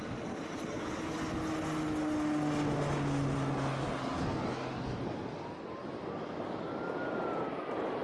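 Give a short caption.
Air Tractor AT-802 single-engine turboprop flying a low pass.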